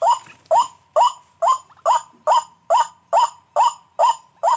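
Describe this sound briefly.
White-breasted waterhen calling monotonously.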